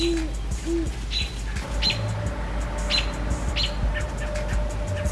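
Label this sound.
owl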